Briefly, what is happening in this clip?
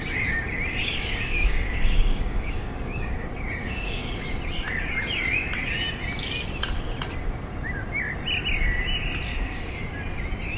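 Small songbirds chirping and singing continuously over a low steady background noise.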